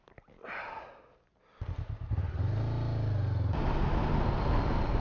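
Honda CB500X parallel-twin engine coming back in after about two quiet seconds of soft clicks and rustling. The engine pitch swings up and down as the bike gets under way, then it runs steadily with wind noise on a dirt road.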